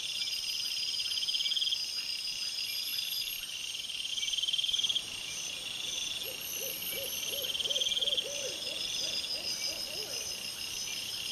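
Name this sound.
cricket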